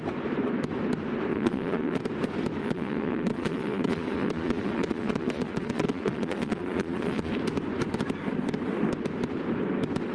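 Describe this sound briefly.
A dense fireworks barrage: rapid bangs and crackles, too many to count, over a continuous low rumble, keeping up with no let-up.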